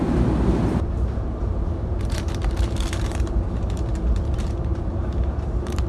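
Shopping cart rolling over a store floor: a steady low rumble from its wheels, with scattered light clicks and rattles. The sound shifts abruptly about half a second in.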